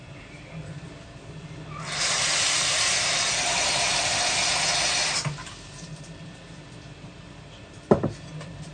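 Kitchen tap running for about three seconds, filling a bowl with water; near the end, a single sharp knock as a glass bowl is set down on a wooden chopping board.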